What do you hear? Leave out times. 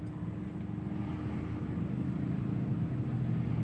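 Steady running hum of a car's engine heard inside the cabin, with one constant low tone held throughout and a few faint clicks later on.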